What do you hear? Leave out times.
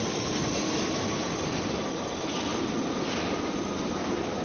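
London Underground tube train pulling out of a deep-level platform: a loud, steady rumble of wheels on rail and traction motors, with a faint motor whine rising slowly in pitch as it gathers speed.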